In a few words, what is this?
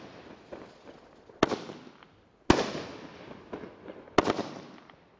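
fireworks cake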